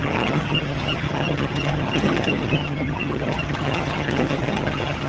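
Wind rushing over the microphone and sea water washing against a small fishing boat, an uneven steady rush with faint short high chirps repeating through it.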